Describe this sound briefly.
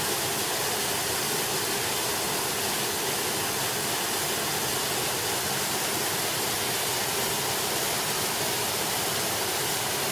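Waterfall and rushing stream water making a steady, loud hiss.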